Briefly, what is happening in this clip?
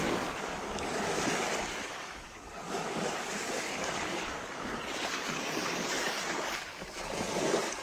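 Small waves washing in over a pebble beach.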